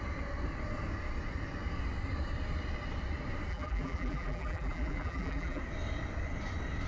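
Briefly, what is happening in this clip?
E231-series electric commuter train running at speed, heard from inside the front car: a steady rumble of wheels on the rails with the steady whine of the traction motors over it.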